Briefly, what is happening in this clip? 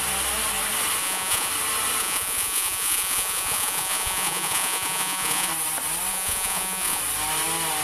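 Large vertical band saw cutting through timber, the blade's pitch wavering up and down as it works through the wood in several separate passes, over the steady running hum of the saw.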